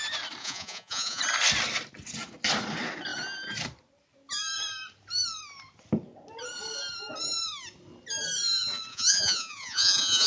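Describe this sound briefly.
Four-week-old kittens mewing.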